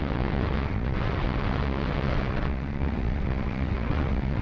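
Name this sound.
ATV engine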